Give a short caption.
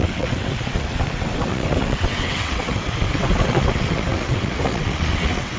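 Wind buffeting the microphone over the steady rush of a waterfall.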